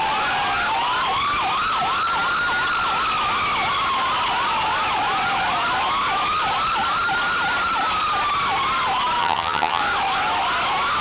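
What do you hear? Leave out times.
Police car sirens sounding very loud and close.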